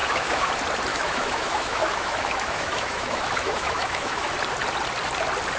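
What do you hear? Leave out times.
A gentle stream running over rocks: a steady, even rush of water with fine trickling detail.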